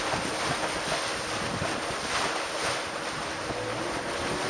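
Steady rush of river rapids and spray around a long wooden passenger boat, with wind buffeting the microphone.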